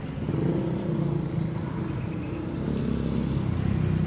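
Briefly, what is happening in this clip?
Steady low rumble of an electric tricycle riding, heard from inside its passenger cabin.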